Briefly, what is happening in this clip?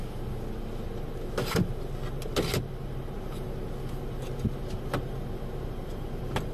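Interior of a Kia Stonic.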